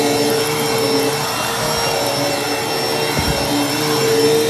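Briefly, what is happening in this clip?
Dirt Devil SD12000 corded hand vacuum running steadily on carpeted stairs: a constant motor whine over suction hiss, shifting a little in level as the nozzle is worked across the carpet.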